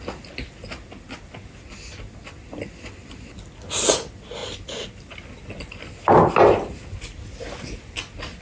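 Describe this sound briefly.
A person chewing and eating with chopsticks: soft, close chewing and mouth clicks, with a few louder short sounds.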